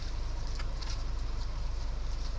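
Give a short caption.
Lorry diesel engine idling, heard from inside the cab, with a steady hiss above the rumble.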